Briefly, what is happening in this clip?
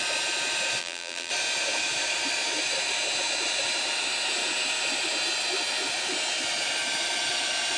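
Small handheld hot-air dryer blowing steadily, a constant hiss, as it dries wet paint on paper.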